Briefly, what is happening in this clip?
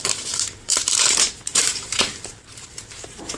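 Foil wrapper of a trading-card pack crinkling and tearing as it is pulled open by hand.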